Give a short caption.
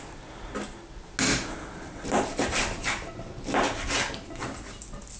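Scattered knocks and taps of kitchen handling at a plastic cutting board as cut pieces of raw pork are gathered up and cleared off it.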